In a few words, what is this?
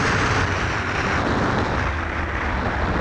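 wind noise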